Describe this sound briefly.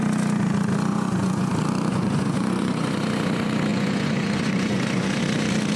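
Racing karts' small engines running flat out together as the pack laps the oval, a steady loud buzz with no let-up.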